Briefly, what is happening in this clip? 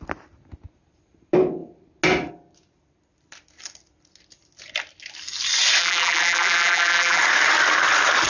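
A few scattered knocks and clicks.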